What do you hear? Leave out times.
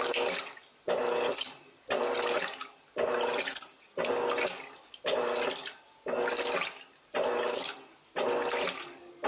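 Electrolux LT12B 12 kg top-loading washing machine agitating a load of bedsheets in water.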